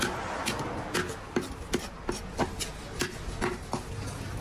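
Knife chopping on a cutting board: a steady run of sharp strokes, about two a second.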